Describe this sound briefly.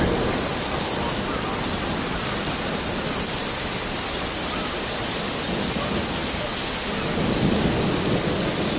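Heavy rain falling steadily with thunder rumbling.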